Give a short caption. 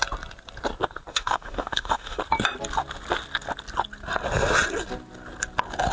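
Close-miked wet chewing and biting of soft bone marrow and meat off a large marrow bone, with many quick mouth clicks and smacks.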